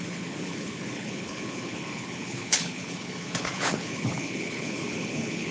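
Automatic car wash running: a steady whirring of the wash machinery and spray, heard from inside the car, with a few sharp slaps as the cloth wash curtains hit the car, the loudest about 2.5 seconds in and another about a second later.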